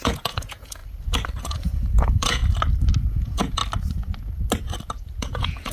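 A hand pick striking dry, stony soil about once a second, each blow a sharp crunching thud as the blade bites into earth and gravel.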